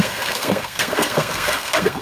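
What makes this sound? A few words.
water splash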